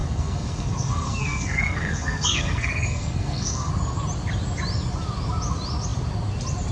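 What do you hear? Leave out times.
Birds calling.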